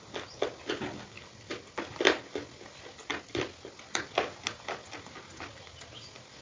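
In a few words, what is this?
eating crunch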